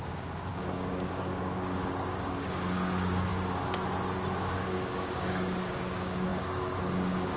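Steady low motor drone with several held hum tones over a background hiss.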